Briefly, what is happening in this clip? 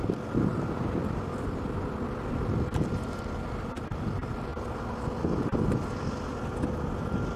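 Small unmanned crop-spraying helicopter running steadily with a constant droning hum, with wind on the microphone.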